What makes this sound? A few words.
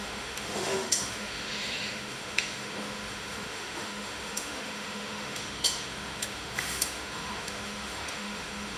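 monkey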